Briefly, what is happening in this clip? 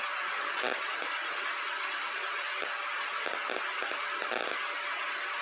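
Light handling noise: a scatter of small, irregular clicks and taps over a steady background hiss.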